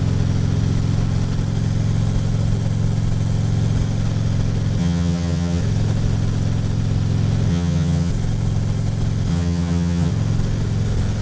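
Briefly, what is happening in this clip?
2014 Harley-Davidson Ultra Classic Limited's V-twin engine pulling away, its pitch rising.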